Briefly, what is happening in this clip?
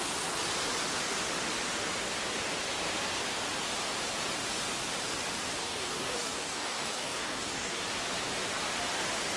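Steady rush of white water from the Düden River cascading over rocks.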